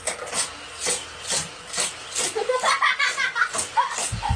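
A Hot Wheels toy race-track set running: a rasping clatter that repeats about twice a second.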